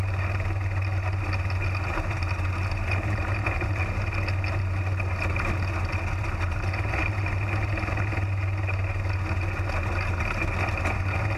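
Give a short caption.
Spec Modified slingshot race car's engine running hard at racing speed, heard from inside the car: a loud, steady low drone with rushing noise over it.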